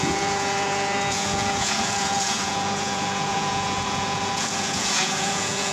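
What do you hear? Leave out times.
A 3 HP commercial gravy machine (onion-paste grinder) running steadily with a motor hum while it grinds peeled onions into paste.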